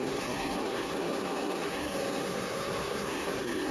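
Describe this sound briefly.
Upright vacuum cleaner, the Columbus Dixon UZ806C, running with its brush head pushed back and forth over carpet: a steady motor whine with rushing air and the brush on the pile.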